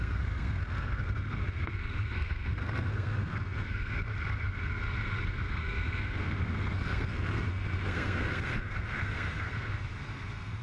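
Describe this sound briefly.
Wind rushing over a helmet or body-mounted camera's microphone during a parachute canopy descent and swoop: a loud rushing with a deep rumble, made by the rush of air at flying speed.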